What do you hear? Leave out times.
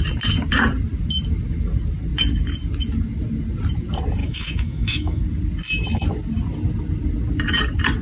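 Small metal clinks and clicks from an Allen key and screw on the metal base of an ASUS ROG Metal Stand as the pole is fitted.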